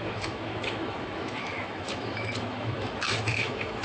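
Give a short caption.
Close-up eating sounds of a person eating rice and dal by hand.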